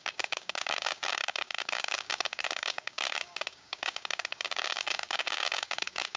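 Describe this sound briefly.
Firework fountain (Major League Pyro "Wanna Play a Game") hissing steadily as it sprays sparks.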